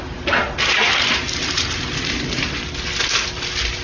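Rustling and light crinkling as nylon webbing and packaging are handled on a tabletop, louder twice about half a second and a second in, then fainter.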